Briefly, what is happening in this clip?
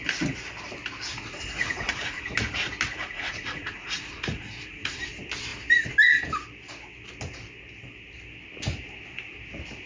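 A litter of doodle puppies playing and wrestling.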